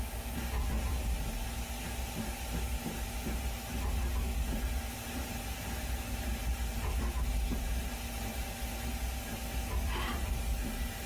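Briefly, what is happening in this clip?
CNC milling machine running a drag-engraving program: a steady hiss and hum over a low rumble, with faint scattered ticks.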